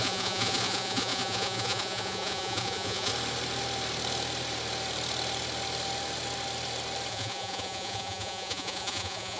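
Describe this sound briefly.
Mahindra 275 DI SP Plus tractor's three-cylinder diesel engine running under load while puddling a flooded paddy field.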